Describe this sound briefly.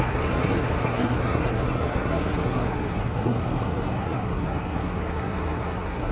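Sonalika Tiger tractor's diesel engine running steadily as the tractor is driven up onto a truck bed.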